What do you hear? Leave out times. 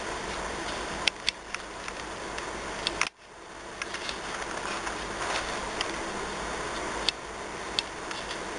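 Steady, fan-like hiss of room noise with scattered small clicks.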